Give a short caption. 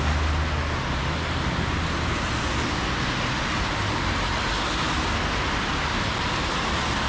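Steady city street traffic: cars passing on a rain-wet road, with low engine rumble and tyre hiss swelling and fading as vehicles go by.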